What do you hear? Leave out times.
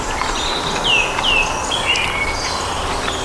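Small birds chirping over and over, over a steady low background hum.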